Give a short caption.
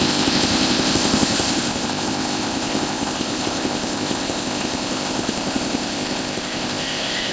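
Sawmill machinery running steadily with an engine-like drone.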